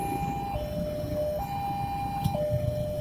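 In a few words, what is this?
crossing alarm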